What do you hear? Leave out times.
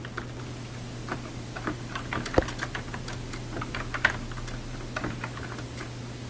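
Computer keyboard typing in three short runs of keystrokes, over a steady low hum.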